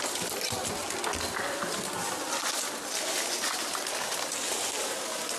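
Irregular crackling and rustling of dry leaf litter and bamboo as a man moves through bamboo forest, over a steady faint hiss of forest background.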